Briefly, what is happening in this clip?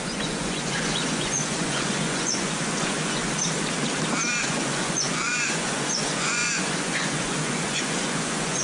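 Birds calling over a faint steady background.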